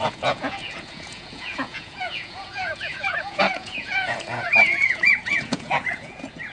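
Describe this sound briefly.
Farmyard poultry calling: Embden geese and chickens.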